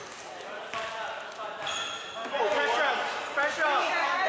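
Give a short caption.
Basketball game in a gymnasium: a ball bouncing on the hardwood floor amid players and spectators shouting and calling out, echoing in the large hall.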